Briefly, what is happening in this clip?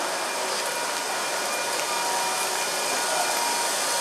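Kintetsu 22000-series limited-express train pulling out and running past along the platform: a steady rushing noise that slowly grows louder as it gathers speed.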